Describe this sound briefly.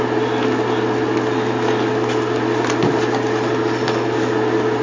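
Steady machine-like hum with one held tone over it, with faint squishing and rubbing of hands working lather into a wet dog's coat and a few light knocks.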